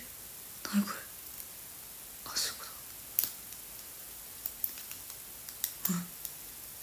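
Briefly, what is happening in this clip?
Scattered light clicks and taps from hands handling small objects, with a few brief soft murmured sounds from a woman's voice.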